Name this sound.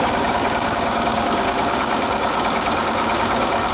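sewing machine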